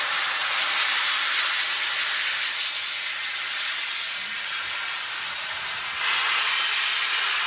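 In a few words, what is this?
steam locomotive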